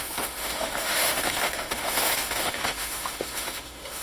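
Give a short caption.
Wrapping paper rustling and crinkling as it is handled, with scissors cutting through the paper.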